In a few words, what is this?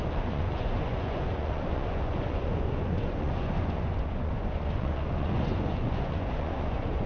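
car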